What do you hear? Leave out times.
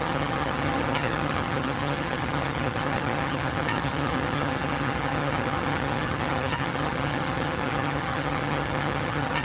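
Putzmeister trailer concrete pump running steadily under load, its engine and hydraulics making a constant hum.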